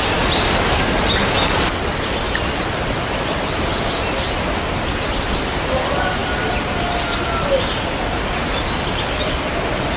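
Steady outdoor background noise with faint, scattered bird calls.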